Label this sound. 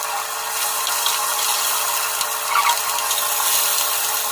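frying fish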